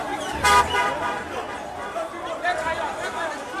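A car horn sounds once, briefly, about half a second in, over the steady hubbub of a crowd and scattered shouting voices.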